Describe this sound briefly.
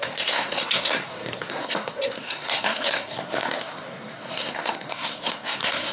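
Crinkling and rustling of a Shopkins blind-pack wrapper and its folded paper collector's list being handled and opened out.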